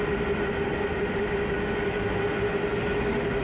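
Steady machine hum with one constant low tone over an even rumble, the background noise of the room.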